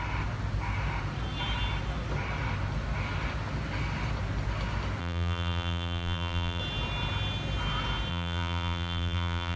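Compact excavator's diesel engine running steadily, with a warning alarm beeping about once every second for the first half. A high steady whine joins from about halfway.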